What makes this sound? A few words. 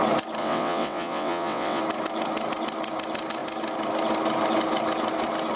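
milling machine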